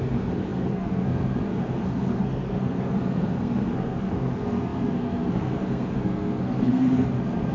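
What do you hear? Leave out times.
Steady low hum of a room with running equipment.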